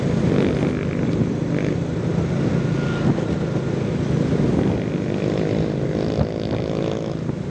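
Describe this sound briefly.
Motorcycle engine running under way along a street, with wind and road noise.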